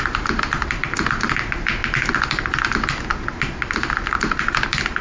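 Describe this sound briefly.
Continuous fast typing on a Gamakay 87 mechanical keyboard fitted with TTC Orange linear switches lubed with Krytox 205g0: a dense stream of key clacks, broken only by a couple of brief pauses.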